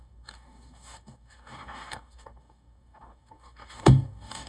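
Thin Bible pages rustling and flicking as they are leafed through by hand, with one sharp thump about four seconds in as the book is handled.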